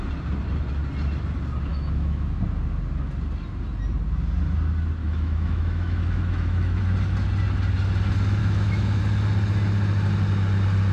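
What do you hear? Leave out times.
Komatsu D68E crawler bulldozer working, its diesel engine running hard with a steady drone and the steel tracks clattering.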